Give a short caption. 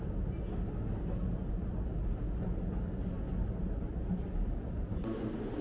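Underground metro noise.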